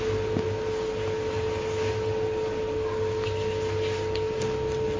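A steady single-pitched electrical-sounding hum, held without change, over a low background rumble, with a few faint light ticks.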